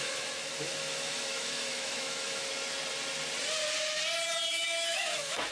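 Small quadcopter drone's motors and propellers whirring steadily, then rising in pitch and getting louder about three and a half seconds in as it throttles up to lift off. Near the end come a few sharp knocks as it tumbles against the table, then the motors cut off suddenly: a failed lift-off.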